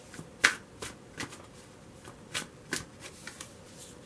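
A tarot deck being shuffled by hand: a string of short, sharp card snaps at uneven intervals, the loudest about two-thirds of a second in.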